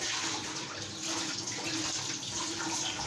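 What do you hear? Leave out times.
Thick vanilla custard poured from a metal ladle and spread in a glass baking dish: wet slopping, with irregular clinks and scrapes of the ladle against the glass.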